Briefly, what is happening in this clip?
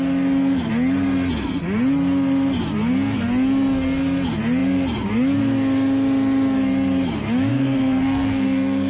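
Ski-Doo snowmobile engine revving up and down over and over as the rider works the throttle through deep powder, the pitch dipping briefly and snapping back up many times.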